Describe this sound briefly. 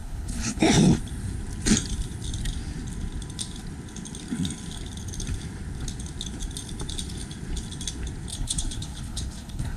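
Rustling and crackling of a hiker moving through brush on rough, trail-less ground.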